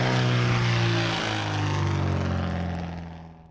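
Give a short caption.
Motorcycle engine revving up as it rides by.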